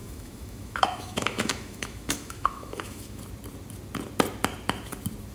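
A small hard-plastic jar being handled and its lid fitted back on: a string of sharp plastic clicks and taps, starting about half a second in, with a second cluster near the end.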